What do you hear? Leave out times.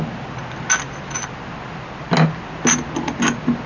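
Irregular sharp metallic clicks and light knocks as steel bolts are worked out of an aluminium intake manifold and set down on a wooden bench, with the manifold handled in between; about half a dozen.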